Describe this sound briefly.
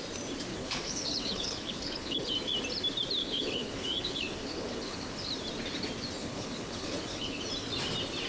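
Wild songbirds chirping and singing throughout, over a steady low murmur.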